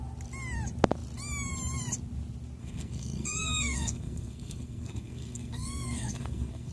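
Five-day-old Siamese kittens mewing: four short, high-pitched cries, each rising and then falling in pitch, with a sharp click just after the first.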